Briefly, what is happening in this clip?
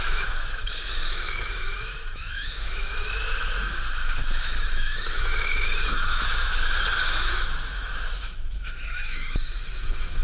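Electric motor of a Himoto radio-controlled dune buggy whining, its pitch rising and falling again and again as it speeds up and slows down, over a steady rushing noise and low rumble.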